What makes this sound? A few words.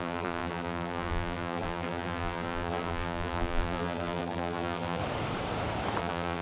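river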